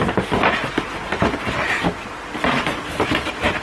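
White cardboard box and stiff paper shopping bag being handled: a run of short rustles, taps and knocks of paper and card.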